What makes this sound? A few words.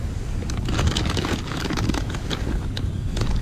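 plastic bag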